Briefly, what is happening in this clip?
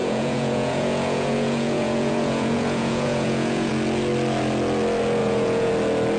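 Pickup truck's engine working hard under load as it pulls a weight-transfer sled.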